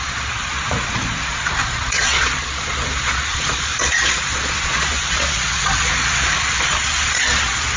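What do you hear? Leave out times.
Beef and vegetables sizzling in a wok with a steady hiss.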